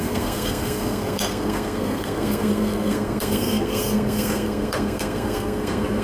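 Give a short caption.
A metal spoon stirring warm agar-set basil liquid in a small stainless steel saucepan, with a few light clinks of the spoon against the pan, over a steady low hum. The liquid is cooling and just starting to thicken.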